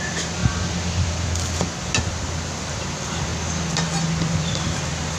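A few separate sharp knife taps on a cutting board as an onion is sliced by hand, over a steady low hum.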